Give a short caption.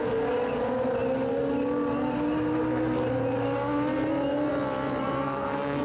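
Several dwarf race cars running at racing speed on a dirt oval, their motorcycle-derived engines overlapping, with engine notes rising and falling continuously as the cars accelerate out of the turns and pass.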